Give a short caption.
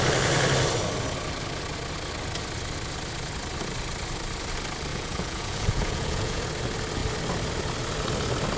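Toyota Land Cruiser 100's 4.2-litre diesel engine running as it tries to pull out of deep wet snow.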